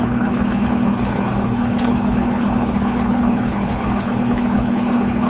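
Overhead projector's cooling fan running with a steady hum, while a marker writes on the transparency with a few faint ticks.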